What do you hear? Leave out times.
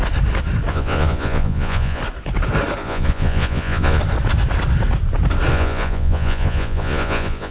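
Wind buffeting the microphone of a camera carried by a runner during a road race, with the runner's footfalls as short knocks throughout.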